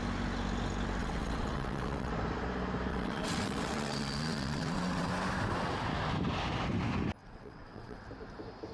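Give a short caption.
A trolleybus passing on the street.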